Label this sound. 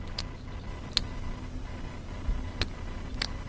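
chewing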